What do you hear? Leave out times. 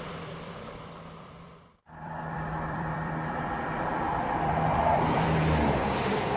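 Diesel multiple unit engine sound for a Class 170 Turbostar.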